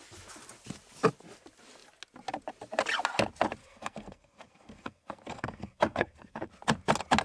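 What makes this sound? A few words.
blower motor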